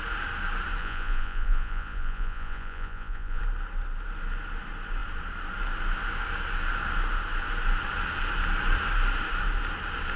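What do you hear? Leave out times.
Fat-tyre snow bike descending a packed-snow race course at speed, heard from a helmet-mounted camera: steady wind rush and low rumble with a constant whirring tone.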